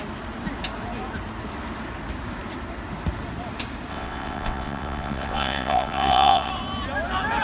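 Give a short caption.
Open-air sports-field ambience with a few sharp knocks.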